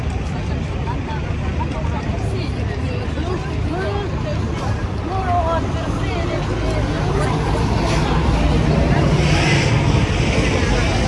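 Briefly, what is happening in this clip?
Busy street ambience.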